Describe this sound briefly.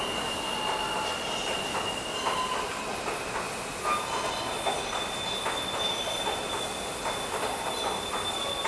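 An R160A-2 subway train with Alstom ONIX propulsion accelerating out of an underground station.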